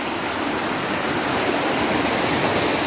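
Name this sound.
ocean waves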